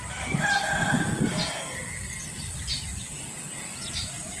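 Outdoor ambience: short bird chirps here and there over a steady high insect drone, with a brief indistinct louder sound about half a second in.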